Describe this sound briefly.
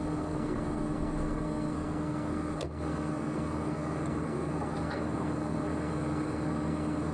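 The 6.4L Power Stroke V8 diesel of a 2008 Ford F450 bucket truck running steadily to drive the hydraulics of the ETI articulating boom.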